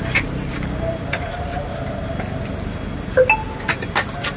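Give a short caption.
Scissors cutting through cardboard.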